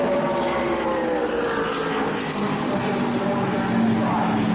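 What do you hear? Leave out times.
USAC Silver Crown race cars racing at speed in a pack, their engines at high revs. The engine notes rise and fall as the cars pass and accelerate.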